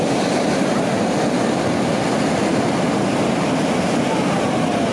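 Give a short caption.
Pacific Ocean surf breaking and washing up the beach in a steady rush.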